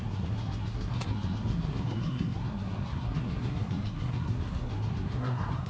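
A nearby motor engine idling: a steady low rumble with a fast, even ticking over it.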